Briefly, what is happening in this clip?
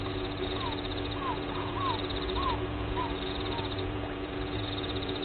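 Night-time animal chorus.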